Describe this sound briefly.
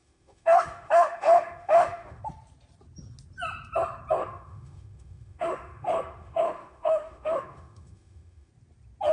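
A pack of beagles baying while running a rabbit's scent track.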